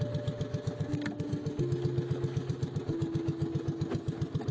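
Small outrigger boat's engine running steadily, a rapid even thumping of about seven beats a second.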